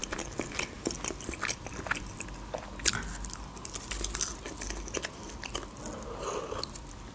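A person chewing crunchy fried fast food with her mouth closed: a steady run of small crunches and mouth clicks.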